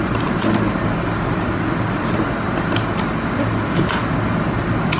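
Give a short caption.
A few sharp computer mouse clicks, some in quick pairs, over a steady low hum.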